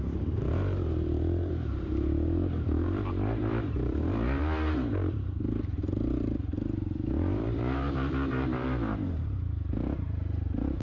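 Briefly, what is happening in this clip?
KTM Adventure motorcycle engine running under way, its revs rising and falling several times.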